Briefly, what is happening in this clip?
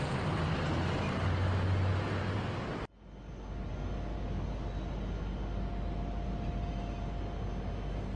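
Scania V8 diesel trucks on the road.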